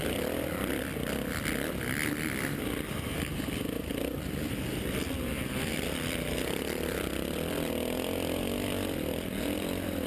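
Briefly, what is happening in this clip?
Honda XR500's single-cylinder four-stroke engine running hard, its pitch rising and falling with throttle and gear changes, under a continuous rush of wind and rumble on a helmet-mounted camera.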